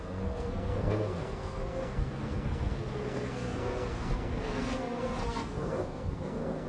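Nissan S13 200SX's RB25DET turbocharged straight-six running at low revs, with small rises and falls in pitch from light throttle as the car creeps onto a trailer. A few short clicks or knocks occur along the way.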